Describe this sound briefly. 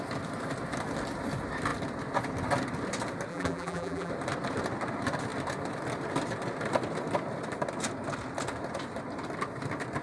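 O gauge model goods train rolling past on garden-railway track: a steady running noise of wheels on rail, with many quick clicks as the wagons' wheels cross rail joints and points.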